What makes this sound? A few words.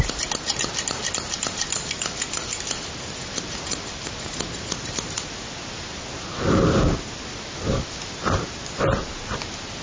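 scissors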